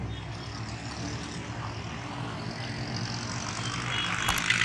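Street traffic: engines of motorcycles and auto-rickshaws running, a steady low hum under a broad din that swells near the end, with a sharp click about four and a half seconds in.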